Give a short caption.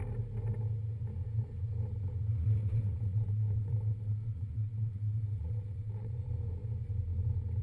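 Docked ferry's engines running with a loud, steady low rumble.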